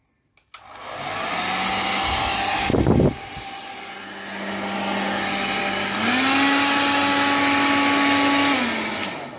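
Fakir hair dryer switched on: its fan motor spins up and runs steadily with rushing air, now working again after the repair. About five and a half seconds in it is switched to the higher setting and its hum rises in pitch, then it is switched off and spins down near the end. A brief bump about two and a half seconds in.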